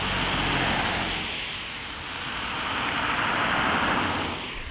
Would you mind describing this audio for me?
Sound effects > Vehicles
Car00064146CarMultiplePassing
Sound recording of cars driving on a road, with quick succession of multiple cars being heard one after the other. The recording was made on a rainy, winter day. The segment of the road the recording was made at was in an urban environment without crosswalks or streetlights. Recorded at Tampere, Hervanta. The recording was done using the Rode VideoMic.
drive, field-recording, car, automobile, vehicle, rainy